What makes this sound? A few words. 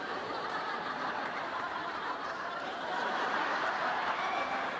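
audience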